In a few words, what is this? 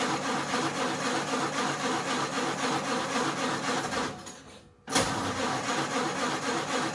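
car starter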